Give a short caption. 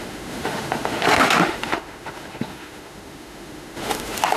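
Cardboard box and packaging of a chocolate-making kit handled by hand: crinkling and rubbing in several bursts.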